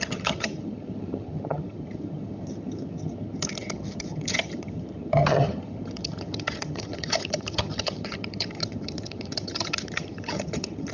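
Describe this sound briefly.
Foil booster pack crinkling as it is handled and torn open.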